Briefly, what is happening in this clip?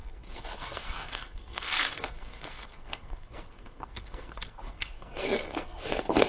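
Close-miked eating of juicy watermelon: wet, crunching bites and chewing of the flesh, with a metal spoon digging and scooping into the half melon.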